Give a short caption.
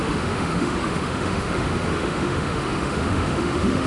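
Steady rush of a shallow river flowing fast over stones and small rapids.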